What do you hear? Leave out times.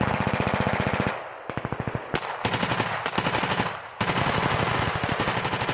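Belt-fed machine-gun fire.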